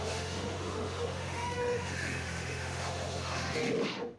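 Tractor diesel engine running steadily under load, heard from on board the tractor. The sound drops out abruptly near the end.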